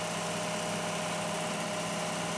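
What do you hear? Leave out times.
Ingersoll Rand G170 diesel generator, driven by a John Deere 6.8 L diesel engine, running steadily at a constant speed with an even hum.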